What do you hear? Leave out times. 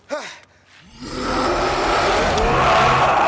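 The Hulk roaring, a deep bellowing creature voice: a short roar, two brief grunts.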